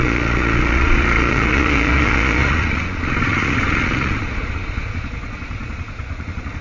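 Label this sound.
motorcycle engine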